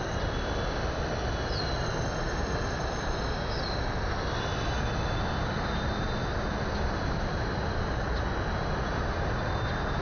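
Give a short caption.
eSky Big Lama coaxial electric RC helicopter in flight, its motors and rotors giving a thin high whine that wavers up and down in pitch over a steady low rumble of noise.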